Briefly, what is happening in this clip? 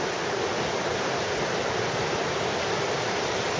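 Whitewater rushing steadily down a concrete slalom canoe channel, a constant churning of rapids.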